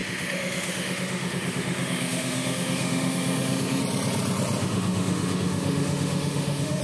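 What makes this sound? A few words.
train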